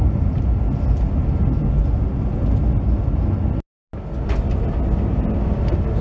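Steady low rumble of a moving passenger train heard inside the carriage, with a brief gap of silence about four seconds in.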